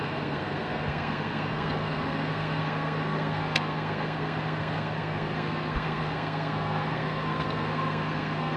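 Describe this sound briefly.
Heavy diesel engine running steadily with a constant low hum, under a broad steady noise and a few faint clicks.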